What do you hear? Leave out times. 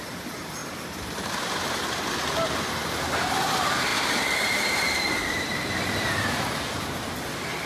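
GCI wooden roller coaster train running over its wooden track.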